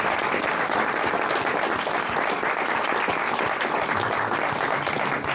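Audience applauding, many hands clapping at once. The applause starts abruptly and holds steady.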